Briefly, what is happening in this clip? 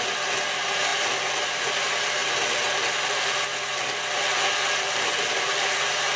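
A wire whisk is fitted onto a KitchenAid Heavy Duty stand mixer with a few sharp metal clicks and knocks.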